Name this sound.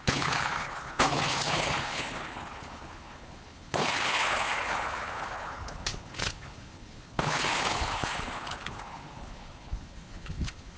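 rifle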